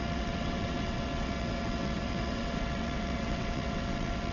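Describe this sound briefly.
Helicopter in flight heard from inside the cockpit: a steady engine whine, with several held tones over a low rumble. The sound holds even throughout.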